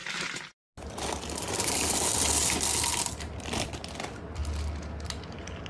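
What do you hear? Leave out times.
A cubed bar of soap crumbling and crunching in the hand.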